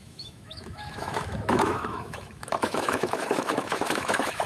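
Water sloshing and splashing in a plastic basin as a hand scrubs a muddy toy through it, picking up about one and a half seconds in and going on in quick irregular splashes.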